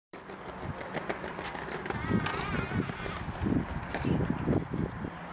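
Outdoor ambience on a paved plaza: indistinct voices, with irregular low knocks and rumbling in the background and a high, wavering voice about halfway through. The sound cuts out briefly just after the start.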